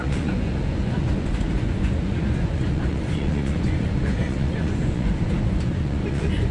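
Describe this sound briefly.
Steady low roar inside the cabin of a jet airliner on final approach: engines and airflow heard from a window seat over the wing. Faint passenger voices come through now and then.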